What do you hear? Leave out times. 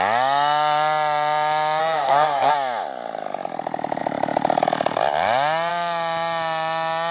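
Stihl MS 381 two-stroke chainsaw with its muffler opened up, cutting a felled log: the engine is revved up and held at high speed through several long cuts, dropping back and blipping up again between them.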